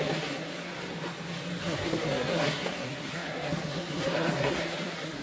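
A spirograph-style drawing machine running, its toothed wooden gear discs turning and its pen tracing lines on paper. There is a steady low hum under a rumbling whir that swells and fades about every two seconds.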